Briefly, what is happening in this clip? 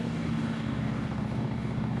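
The 103 cubic inch V-twin of a 2012 Harley-Davidson Street Glide with an aftermarket exhaust is started.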